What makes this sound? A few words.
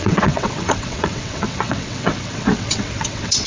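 parrot claws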